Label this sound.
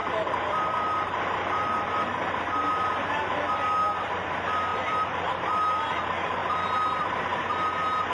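reversing alarm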